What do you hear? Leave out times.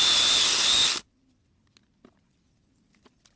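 Mitsushi electric angle grinder fitted with a chainsaw converter attachment, its motor running with a high steady whine.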